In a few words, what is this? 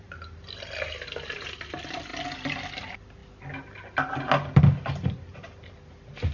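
pouring water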